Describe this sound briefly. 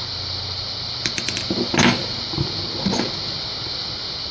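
A few light metallic clicks and taps as tweezers, a brass lock plug and a small steel ball bearing are handled.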